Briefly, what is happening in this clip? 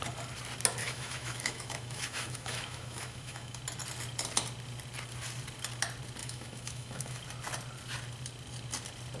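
Light metallic clicks and clinks as small steel parts are handled and set down on a steel diamond-plate work table, with a few sharper taps, over a steady low hum.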